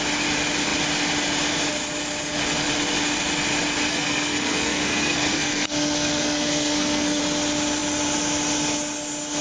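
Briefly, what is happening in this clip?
Four-spindle CNC router running and machining a wood panel, its spindle giving a steady tone over the rushing noise of the dust extraction, dipping briefly a few times.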